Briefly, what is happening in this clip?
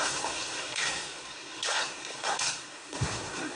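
Metal spoon stirring chunks of bone-in meat and vegetables in a pot, with several sharp scrapes and clinks against the pot over a steady sizzle of frying.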